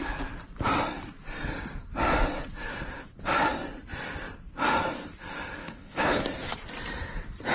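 Heavy, rhythmic breathing of a climber under exertion while scrambling up rock, about seven loud breaths evenly spaced just over a second apart.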